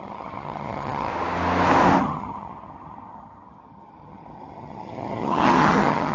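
Alfa Romeo Giulia Quadrifoglio's twin-turbo V6 driving past twice, each pass swelling to a loud peak and falling away, the first dropping off sharply.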